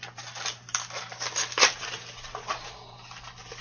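Small cardboard product box being opened and handled: irregular rustling, scraping and light clicks of the packaging, the sharpest a little under two seconds in.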